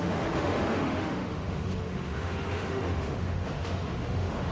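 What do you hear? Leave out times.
KiHa 72 Yufuin no Mori diesel multiple unit running past at close range: a steady diesel engine drone under loud rolling rail noise, with a few wheel clacks over the rail joints.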